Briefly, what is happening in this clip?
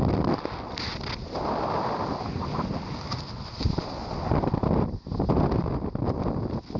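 Wind rushing and buffeting over the microphone in irregular gusts, with frequent sudden loud swells, during a fast descent under a paraglider's deployed reserve parachute.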